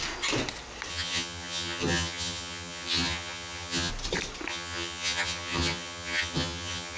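Bare hands and feet slapping and thumping against painted hallway walls as a child braces between them and shuffles upward, an irregular run of knocks and taps, the loudest about one and a half and two and a half seconds in.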